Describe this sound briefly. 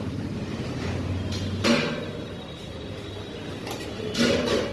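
Steady low hum of background noise, with a few short metallic clinks of a steel spoon against a steel bowl of sambar.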